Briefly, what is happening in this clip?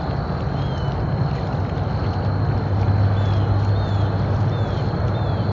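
Outdoor ambience: a steady high-pitched insect trill.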